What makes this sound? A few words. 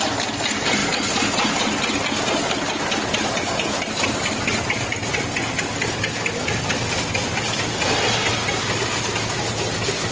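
peanut cleaning machine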